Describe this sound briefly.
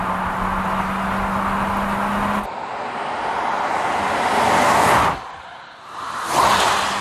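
Audi Q8 TFSI e plug-in hybrid SUV driving.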